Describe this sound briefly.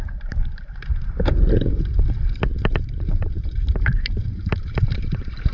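Underwater sound picked up by a diver's action camera: a low rumble of moving water.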